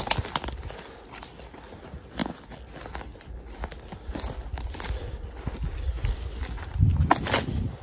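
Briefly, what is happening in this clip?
Boots of hikers walking over a dry forest floor, an uneven crunch of dirt, pine needles and twigs with rustling of packs and brush, and a few sharper cracks of sticks underfoot.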